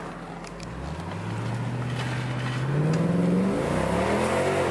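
Mercedes-Benz S63 AMG's 6.2-litre V8 accelerating hard from low speed with traction control off, heard from inside the cabin. The engine note rises and grows louder from about a second in, dips briefly in pitch near the end, then climbs again. The tyres grip without spinning.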